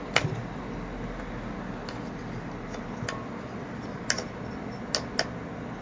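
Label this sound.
coffee grinder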